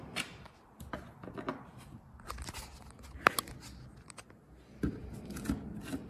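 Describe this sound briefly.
Scattered small clicks, taps and scrapes of threaded cap nuts being hand-turned on 6 mm studs and a cover being handled.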